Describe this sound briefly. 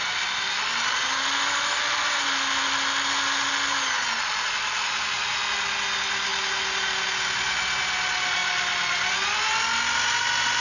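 Electric drill boring small pilot holes through a thermostat. The motor spins up to a steady whine.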